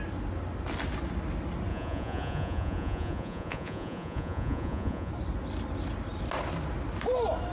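A single sharp pop of a pitched baseball hitting the catcher's mitt, the loudest sound, followed a moment later by a brief shout, over steady ballpark background with a couple of faint clicks earlier.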